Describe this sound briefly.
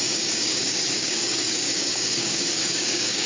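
Kitchen faucet running in a steady stream, the water splashing onto a cat's wet fur and into the sink.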